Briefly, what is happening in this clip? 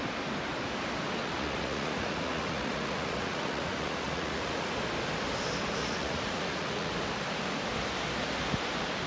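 Steady rushing wash of breaking ocean surf mixed with wind.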